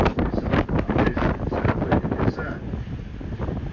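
Wind buffeting the microphone on the open deck of a moving boat, gusting unevenly, stronger in the first half and easing near the end.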